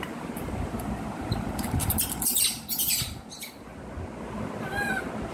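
A baby monkey's short, high squeaky call near the end, with scattered light clicks and a loud burst of hissing noise about two seconds in.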